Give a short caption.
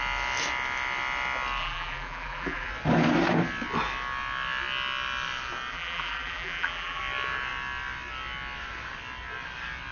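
Handheld electric hair clipper buzzing steadily as it is run over the scalp to shave the head bald.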